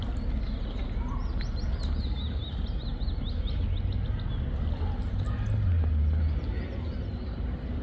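Outdoor ambience with a steady low rumble, and a small bird singing a quick run of high chirps about one and a half to three and a half seconds in.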